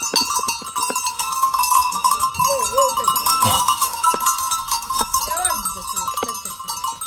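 Livestock bells clanking and jingling continuously as a flock moves, with wavering bleats about two seconds in and again about five seconds in.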